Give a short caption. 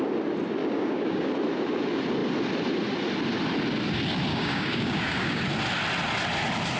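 Boeing 737-8 MAX's CFM LEAP-1B turbofan engines running at taxi power.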